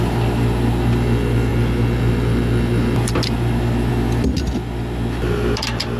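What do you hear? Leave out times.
Vacuum pump running with a steady hum while it evacuates the refrigerant system. Over it come a few sharp clicks and a knock as the low-voltage wires are fitted to the contactor terminals.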